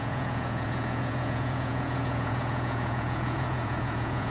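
Scania 113's 11-litre straight-six diesel idling steadily, a low even hum.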